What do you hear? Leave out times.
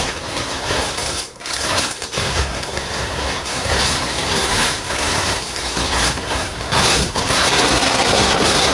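Plastic mailer bags crinkling and rustling as hands rummage through them and pull items out.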